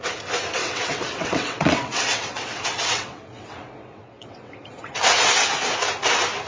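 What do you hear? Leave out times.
Aluminium foil crinkling and rustling as it is pressed and smoothed over the rim of a wide cooking pot to seal it for dum cooking.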